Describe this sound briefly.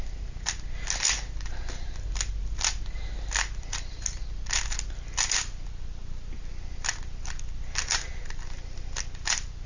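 A 3x3 plastic speedcube being turned rapidly through a solve: quick, irregular clicking and clacking of its layers, with a few sharper clacks scattered through.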